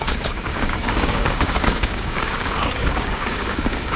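Mountain bike riding down a wet, muddy trail: a steady rush of tyre and trail noise with frequent sharp clicks and knocks as the bike rattles over the rough ground.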